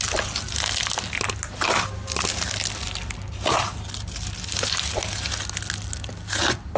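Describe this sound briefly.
A hand squeezing and pressing clear slime in a tub of foamy water, making dense wet crackling and crinkling with uneven sharp pops, over a low steady hum.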